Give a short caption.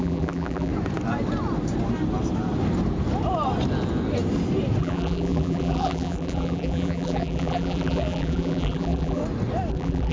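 Steady engine and airflow noise inside the cabin of an easyJet Airbus A320-family airliner on final approach and landing, with passengers chattering indistinctly over it.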